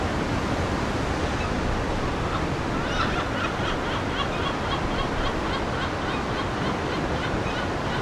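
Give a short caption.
Surf washing steadily over a rocky shore.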